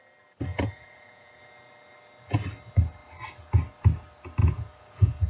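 A steady electrical hum comes in just over half a second in, with a sharp click; then, from about halfway, a run of soft knocks and clicks, roughly two a second.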